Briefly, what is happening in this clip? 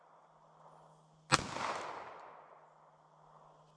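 Nine shots from a Smith & Wesson M&P Shield EZ pistol firing .380 ACP Speer Gold Dot rounds.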